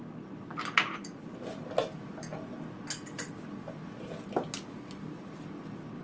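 Scattered sharp metallic clinks and clicks of a hand tool and metal parts being handled at a bicycle's bottom bracket, the loudest about a second in and a few lighter ones over the next few seconds.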